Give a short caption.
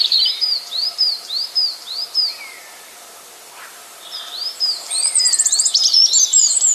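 Several small woodland songbirds singing.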